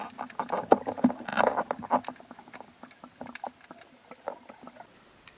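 Irregular underwater clicks and crackles, as of gear being handled close to the camera, thinning out and stopping about five seconds in.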